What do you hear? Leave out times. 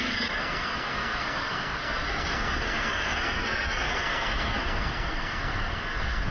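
City street traffic: double-decker buses and cars running past on the road.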